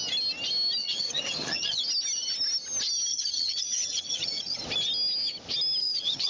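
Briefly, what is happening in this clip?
A flock of gulls calling non-stop, many overlapping short, high, squeaky calls at once, over the wash of surf.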